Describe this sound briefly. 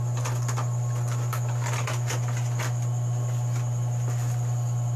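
Steady low electrical hum, with scattered small clicks, taps and rustles of objects being handled on a table.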